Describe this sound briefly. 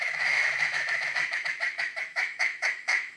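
DRC Harlot acrylic duck call blown as a mallard hen.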